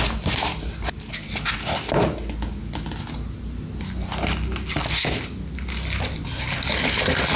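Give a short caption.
Paper and card rustling and crinkling in irregular bursts as hands handle a printed poster, turn the pages of a glossy magazine and shuffle card bookmarks.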